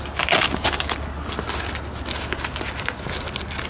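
Fabric basket liner rustling and crinkling as it is pulled off a wire frame, with a short rip of its Velcro fastening letting go about half a second in, then scattered small rustles and ticks.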